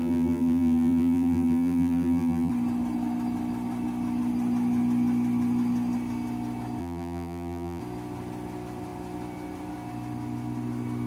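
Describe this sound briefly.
High-speed N-fold hand towel paper machine running, with the steady multi-tone hum of its Roots vacuum blower.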